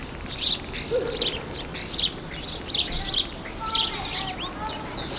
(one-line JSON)
{"title": "Imsouane, Maroc - Birds in Imsouane", "date": "2020-12-27 12:06:00", "description": "Birds in Imsouane, Zoom H6", "latitude": "30.85", "longitude": "-9.82", "altitude": "32", "timezone": "Africa/Casablanca"}